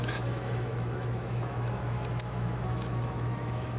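Steady low hum of room background noise, with a few faint ticks and light rustles as the lace fabric and marker are handled on the floor.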